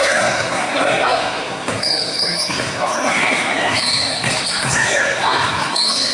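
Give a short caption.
Basketball dribbling on a hardwood gym floor while players, coaches and spectators shout and call out, all echoing in a large gym.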